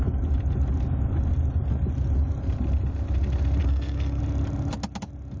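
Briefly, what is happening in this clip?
Moskvitch 412's four-cylinder engine, heard from inside the car, running hard under throttle while the car moves.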